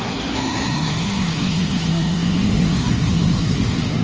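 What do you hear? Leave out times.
Small-block V8 engine of a full-size SUV at full throttle under heavy load as it drags a weight-transfer pulling sled.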